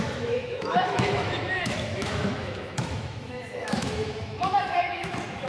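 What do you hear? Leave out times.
Basketballs bouncing on a hardwood gym floor, many sharp bounces at irregular intervals, with young voices chattering in a large gym hall.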